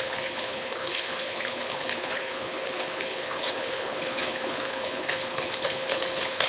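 A whisk stirring powdered gelatin into water in a glass measuring cup: faint, irregular light ticks of the whisk against the glass and soft stirring of the liquid.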